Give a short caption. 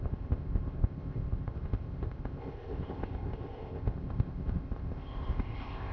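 Passenger train running at speed, heard from an open coach doorway: a steady rumble of wheels on the rails with wind buffeting the microphone.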